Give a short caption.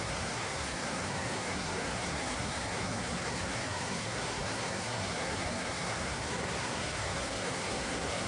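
A rocky brook cascading over boulders and small falls: a steady roar of rushing, splashing water.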